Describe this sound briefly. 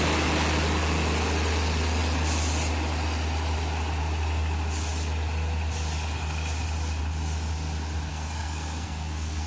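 Coaches of an electric-locomotive-hauled Indian Railways passenger train rolling past close by.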